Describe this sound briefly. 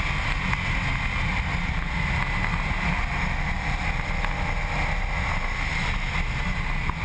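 Heavy wind and road rush on a camera mounted low on the front bumper of a Subaru WRX STi at track speed, with the car's turbocharged flat-four engine heard faintly beneath it, its note climbing several times as it accelerates through the gears.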